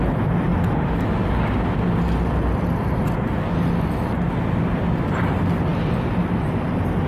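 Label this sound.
traffic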